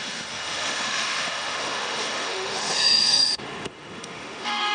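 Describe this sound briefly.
Berlin S-Bahn class 480 electric train running past.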